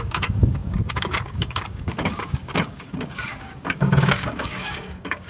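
Metal floor jack clanking and rattling in a run of irregular clicks as it is set under the car's side jack point and worked to lift the car.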